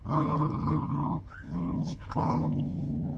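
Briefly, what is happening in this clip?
Pit bulls play-wrestling and growling.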